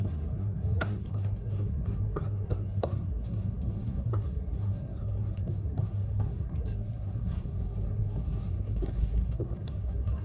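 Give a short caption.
Light clicks, taps and scrapes of kitchen utensils being handled during home baking, scattered irregularly over a steady low hum.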